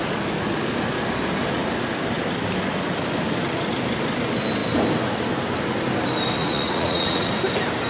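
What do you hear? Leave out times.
Busy street ambience of traffic and passers-by.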